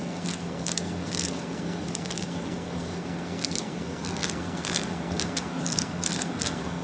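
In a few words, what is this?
bubble wrap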